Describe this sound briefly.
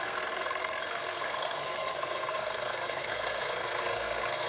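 Doll & Co 348/5 toy steam engine running under steam, a steady mechanical running sound with hiss.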